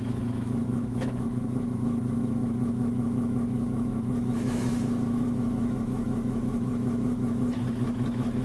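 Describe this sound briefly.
The 1991 Mazda RX-7 GTO race car's four-rotor rotary engine, heard from inside the cockpit.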